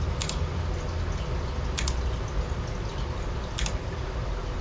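Key presses on a Cherry MX 10.0N keyboard with low-profile MX Speed switches: about six separate clicks spread over a few seconds, some in quick pairs, not continuous typing.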